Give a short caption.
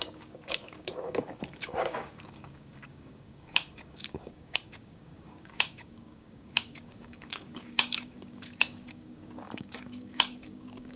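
A person chewing and biting food.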